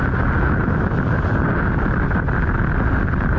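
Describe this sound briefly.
RiverRat MiniJet Avenger jet boat running at speed with rushing water as it races past.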